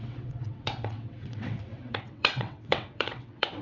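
A spoon mixing chicken pieces in an egg and cornflour batter in a bowl, clicking against the bowl's side in a run of short, irregular clinks, about seven, most of them in the second half.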